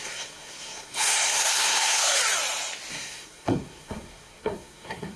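Bosch 12-volt cordless drill-driver running for about two seconds, its motor whine rising then falling as the trigger is squeezed and eased, backing out a screw. A few short clicks follow, and the drill starts up again at the very end.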